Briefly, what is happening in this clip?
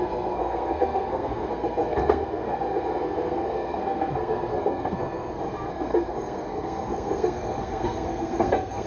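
Chu-Kuang express passenger carriage running along the line, heard from inside the rear car: a steady rumble of wheels on rail with a constant running hum, broken by a few sharp knocks.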